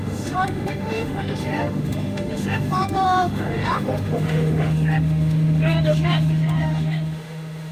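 Boat engine running with a steady low hum under people talking on deck; the hum grows stronger about halfway through and drops away near the end.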